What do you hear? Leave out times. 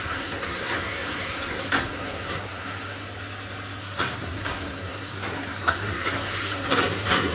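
Horizontal metal-cutting bandsaw running, its blade cutting through steel box section: a steady motor hum under the rasp of the cut, with a few sharp clicks.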